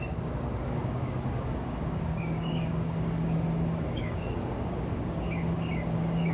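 Steady outdoor rumble and noise with a low hum that fades out and back in, and faint short high chirps now and then.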